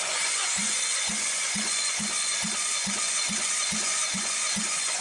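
Citroën C4's 1.6-litre 16-valve engine cranked on its starter motor for a compression test, without firing: a steady starter whir with about eleven even compression beats, a little over two a second. Near the end the starter winds down with a falling whine. The even beats go with the gauge on cylinder one building to about 9 kg/cm².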